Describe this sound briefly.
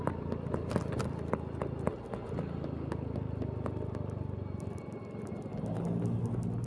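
Motor scooter engine running under way, with wind and road noise on the microphone.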